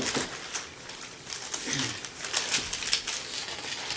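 Irregular rustling and light clicks of paper being handled, as if pages are being leafed through.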